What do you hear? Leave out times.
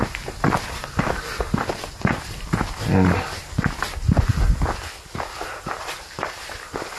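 Footsteps of a hiker walking on a dirt forest trail: soft, irregular scuffs and crunches underfoot with light rustle of the pack and gear.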